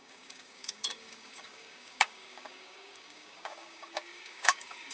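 Light metallic clicks and taps from small metal parts of a swivel caster base being handled and fitted together on a workbench. The clicks are scattered and irregular, with a few sharper clinks, the loudest about two seconds in and again near the end.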